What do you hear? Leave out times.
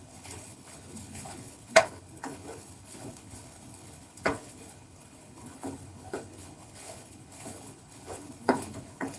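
Wooden spatula stirring and scraping scrambled egg in a frying pan, with irregular sharp knocks of the spatula against the pan over a faint sizzle of egg frying.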